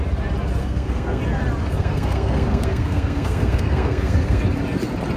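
Wind rumbling unevenly on the microphone, with people's voices in the background.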